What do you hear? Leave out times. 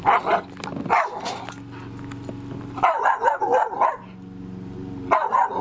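Young bull terrier barking and yipping excitedly in several short bursts, with a steady low hum underneath.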